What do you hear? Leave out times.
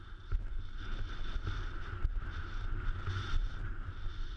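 Wind buffeting the microphone of a GoPro on a mountain bike descending a rough dirt and rock trail, over a steady rumble and a constant light rattle from the tyres and bike.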